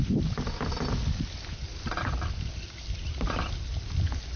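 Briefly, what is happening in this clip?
Chicken drumsticks pressed and rubbed in a tray of flour, with soft thuds.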